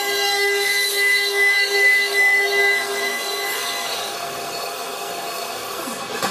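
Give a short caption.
Haas DT1 CNC machine boring a hole in an oil pan, cutting dry with the coolant off.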